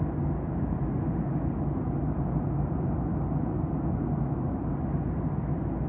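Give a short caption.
Steady in-cabin noise of a Boeing 737 MAX 8 at cruise: its CFM LEAP-1B turbofans and the airflow over the fuselage make an even, low drone with a hiss above it, unchanging throughout.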